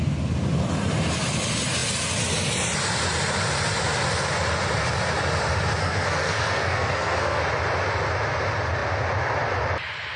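Boeing 737-700's CFM56-7B turbofan engines at takeoff thrust during the takeoff roll: a loud, steady jet roar that swells and brightens about one and a half seconds in. Near the end the sound drops suddenly to a quieter rumble.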